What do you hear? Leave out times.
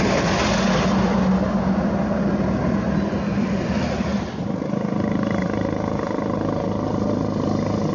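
Highway traffic of heavy diesel trucks passing close by one after another: a steady engine drone underneath.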